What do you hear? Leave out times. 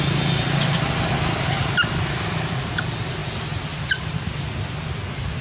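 Steady low rumble and hum of background noise.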